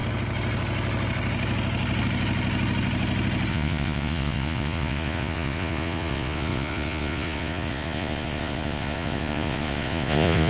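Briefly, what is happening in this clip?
Aprilia Tuono V4 1100RR's 65-degree V4 engine idling steadily.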